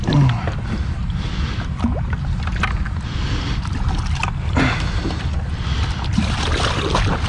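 Water sloshing and splashing against a small metal boat, with scattered knocks on the hull and a few short gurgles, as a concrete-weighted bucket with an aeration diffuser is lowered over the side into the pond. A steady low rumble runs underneath.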